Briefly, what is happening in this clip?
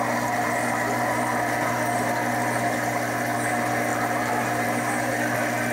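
Aquarium pump humming steadily, with water bubbling in the tank.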